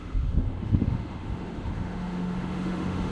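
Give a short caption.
A motor vehicle approaching and passing close by.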